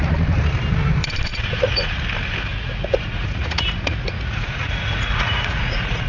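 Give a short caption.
Small metal clinks, taps and scrapes of a screwdriver and spanner working on the rear hub and brake parts of a Piaggio Ape three-wheeler, scattered irregularly over steady background noise.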